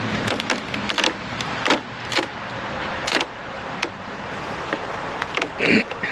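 A metal hive tool knocking and scraping at the edge of a polystyrene hive lid, giving a series of sharp, irregular clicks over a low steady hum.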